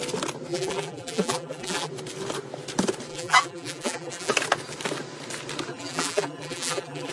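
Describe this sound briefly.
Plastic-wrapped soft packs of facial tissue crinkling, with soft knocks as they are handled and pushed into place on a cabinet shelf. It is a dense, uneven run of small crackles and taps.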